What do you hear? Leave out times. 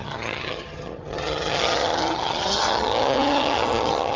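Toyota Supra accelerating hard past, its engine pitch climbing in several rising runs through the gears.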